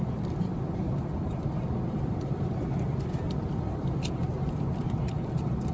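Steady low roar of an Airbus A330-300's cabin in flight: engine and airflow noise, with a few faint clicks above it.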